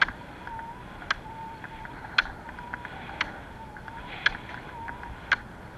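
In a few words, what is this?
ski poles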